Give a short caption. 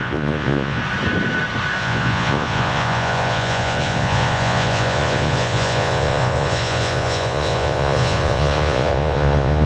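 Boeing 747-436's four Rolls-Royce RB211-524 turbofans spooling up to takeoff thrust.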